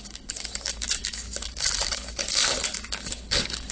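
A Panini Classics football card pack being torn open, its wrapper crinkling and crackling in a run of irregular bursts, loudest about two seconds in.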